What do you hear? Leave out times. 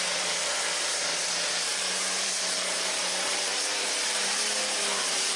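John Deere tractor's diesel engine running flat out under full load while dragging a pulling sled: a loud, steady engine noise heavy with hiss, over a steady low hum.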